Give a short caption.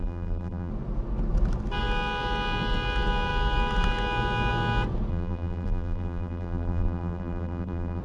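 Car interior road and engine rumble heard through a dashcam.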